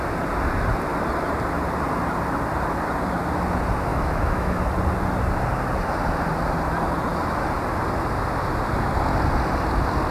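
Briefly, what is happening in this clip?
Met-Cam Class 101 diesel multiple unit running on its underfloor diesel engines as it draws away, a steady low rumble.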